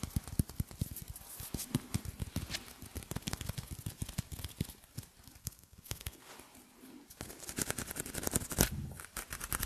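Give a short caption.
Close-miked hand sounds at a handheld recorder's microphones: fingers and palms rubbing, tapping and brushing over and around the mics in rapid crackly strokes, broken by a few short pauses.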